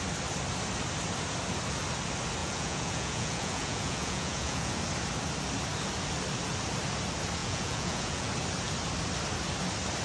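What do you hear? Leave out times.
Rain falling steadily: a dense, even hiss with no let-up.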